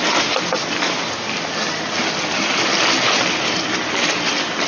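Dry leaf litter rustling as a baby long-tailed macaque walks and forages, with two short sharp clicks close together about half a second in.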